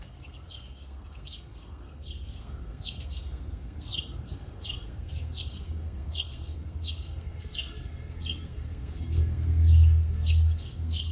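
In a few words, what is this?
bird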